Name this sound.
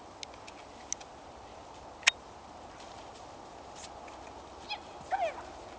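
horse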